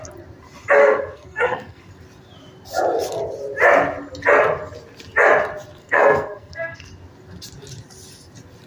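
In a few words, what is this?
dog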